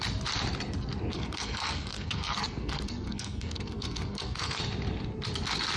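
TimeMachine cube, a plastic 2x2 twisty puzzle with clock dials, clacking as its layers are turned through a long algorithm: irregular plastic clicks, about two or three a second.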